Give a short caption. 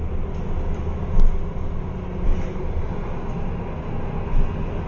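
MAN A22 city bus running, heard from on board: a steady low engine and road rumble with scattered small rattles and clicks.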